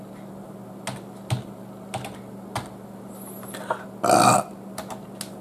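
Scattered clicks of a computer keyboard and mouse at irregular intervals, over the steady low hum of a running ceiling fan. About four seconds in comes one short, louder burst of noise, followed by a few more light clicks.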